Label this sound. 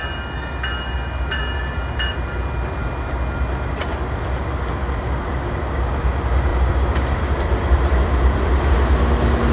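train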